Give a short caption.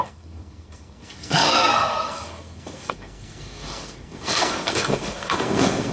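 A drinking glass set down on a sink with a few quick clinks.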